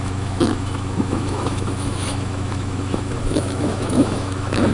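Soft handling of a fabric mallet bag being opened: scattered faint clicks and rustles over a steady low hum.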